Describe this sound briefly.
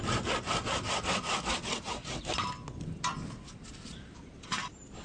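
Hand saw cutting through a cork branch in quick, even back-and-forth strokes.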